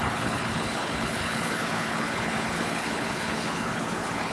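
Distant freight train rolling past: a steady rumble with a low hum.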